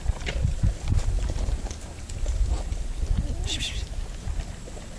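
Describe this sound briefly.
Stray cats and dogs crowding around food being handed out.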